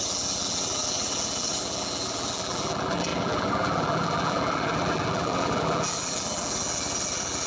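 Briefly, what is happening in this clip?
Homemade bench circular saw ripping a mahogany plank lengthwise: a continuous loud cutting rasp from the blade in the wood.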